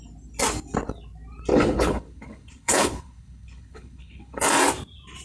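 Cardboard carton of bottled water being handled and opened by hand: several short scraping, rustling bursts of the flaps and packing, the longest and loudest near the end.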